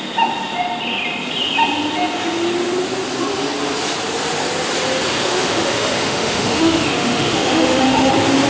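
Keihan 2600-series electric train pulling away from the platform. Its traction motors give a whine that rises steadily in pitch as it accelerates, while the wheel and rolling noise grows louder.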